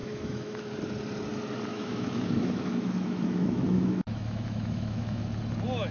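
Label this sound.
car engine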